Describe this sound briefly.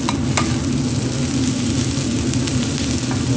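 Chopped food frying in oil on a flat steel teppan griddle: steady sizzling.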